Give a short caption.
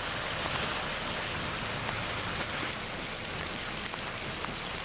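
Heavy thunderstorm rain and floodwater rushing across a flooded street, a steady hiss.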